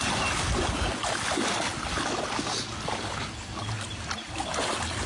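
Irregular splashing and sloshing of a tiger and a dog wading through shallow pond water.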